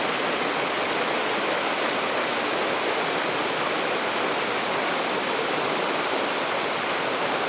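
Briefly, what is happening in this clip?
Water of a rocky stream and waterfall rushing and splashing over boulders.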